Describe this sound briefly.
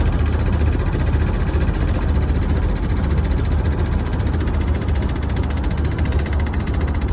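Steady road noise inside a vehicle's cabin while it is driven at about 75 mph: a constant deep rumble with a wash of noise over it.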